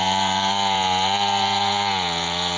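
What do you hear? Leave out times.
Stihl MS 070 large two-stroke chainsaw ripping lengthwise through a gmelina log.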